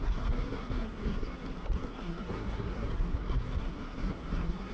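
Bass boat's outboard motor running at speed over choppy water, a steady engine drone with a low rumble. A few sharp thuds come through as the hull slams into the waves.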